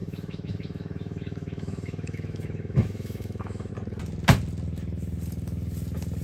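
A small engine running steadily at an even pitch. Two sharp knocks come about two and a half and four seconds in as a plastic hopper tank is handled.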